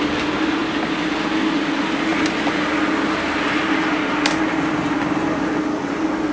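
Model railway train running on the layout: a steady motor hum with rolling noise from the wheels, and a few sharp clicks, four in all.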